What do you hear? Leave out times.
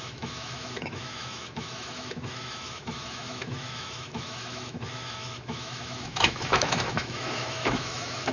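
Epson XP-600 inkjet printer printing a photo: clicks and whirs of the print head carriage over a steady running hum.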